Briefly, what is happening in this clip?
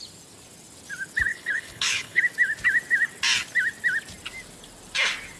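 Vervet monkey alarm calls: about five harsh barks at irregular intervals.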